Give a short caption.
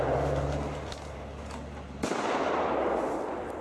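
Staged pyrotechnic explosions.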